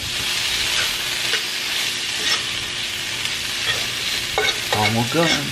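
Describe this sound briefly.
Green beans sizzling in a hot stainless steel skillet.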